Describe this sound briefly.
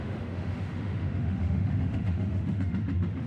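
Double-stack intermodal freight cars rolling past.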